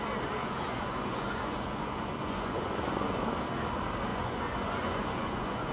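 Ballpark ambience: a steady, even rush of background noise with no distinct events.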